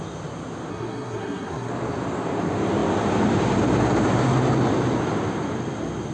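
A vehicle passing by: a rushing noise that swells to its loudest about three and a half to four and a half seconds in and then fades away.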